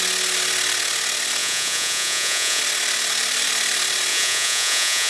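Metal lathe running while a high-speed steel cutting tool turns down aluminum stock, peeling off long stringy chips: a steady motor hum under an even cutting hiss.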